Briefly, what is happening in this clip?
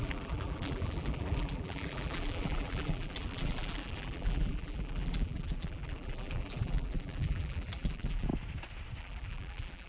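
Diamondback Hook mountain bike rolling fast down a dirt and sand trail: constant wind buffeting on the camera microphone under the crunch of the tyres, with scattered ticks and rattles from the bike over the rough ground.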